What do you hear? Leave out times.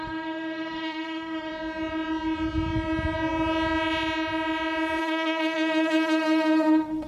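An express train's coaches rush past on a steel truss rail bridge.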